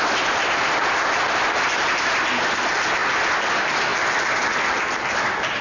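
Audience applauding, a loud, steady mass of clapping that dies away near the end.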